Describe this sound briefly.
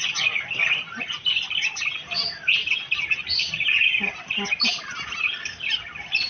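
Small birds chirping and peeping continuously: many short, high calls that overlap one another.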